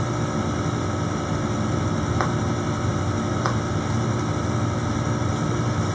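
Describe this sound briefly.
Steady electrical hum over low room noise.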